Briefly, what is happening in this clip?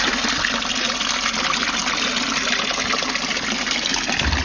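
Water from a stone wall fountain's spout pouring in a thin stream into a trough, a steady splashing.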